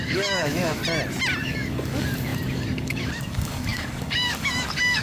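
A flock of laughing gulls calling over their nesting colony: many harsh, up-and-down calls overlapping, a burst in the first second, scattered calls in the middle, and a denser run of calls near the end.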